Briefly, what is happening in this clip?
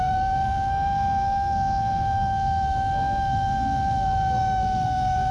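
5-inch FPV quadcopter's Xilo 2207 1750KV brushless motors on 6S whining at a steady throttle.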